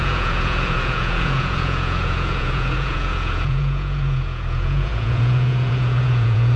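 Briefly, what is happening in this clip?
LB7 Duramax 6.6-litre V8 turbodiesel pickup running steadily as it backs out and drives away.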